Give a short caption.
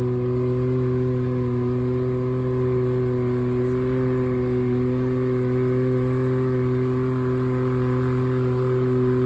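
An engine running at one steady, unchanging speed, a low pitch with many overtones that neither rises nor falls.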